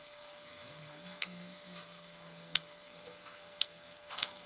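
Sharp plastic clicks from a cheap clamp ammeter being handled, about five at uneven spacing that come closer together near the end, over a faint steady hum.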